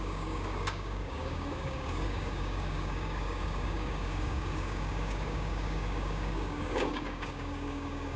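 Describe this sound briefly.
Dennis side-loader garbage truck's diesel engine idling and creeping forward, with a few sharp clicks.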